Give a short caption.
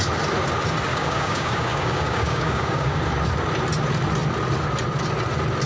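Small amusement-park kiddie train running on its circular track.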